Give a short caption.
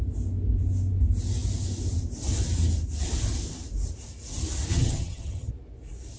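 Hand sanding of a wooden cabinet face frame.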